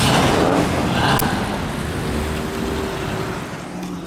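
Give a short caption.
Car engines running nearby, heard from inside a car.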